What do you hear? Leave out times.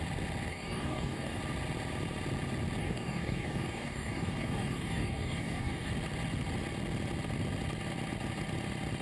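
1926 Excelsior Super X motorcycle's V-twin engine running hard at speed.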